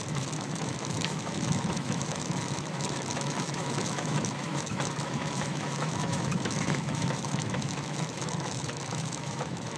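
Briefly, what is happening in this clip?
Steady rolling noise of a bicycle ride picked up by a phone mounted on the bike: road and wind noise with light rattling and ticking from the bike.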